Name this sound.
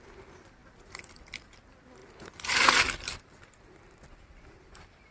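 dry leaves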